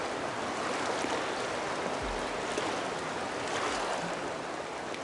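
Steady rush of a fast-flowing mountain river.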